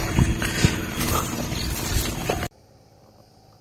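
Irregular rustling with scattered light knocks as a freshly shot green pigeon is handled. The sound cuts off suddenly a little over halfway through, leaving near silence.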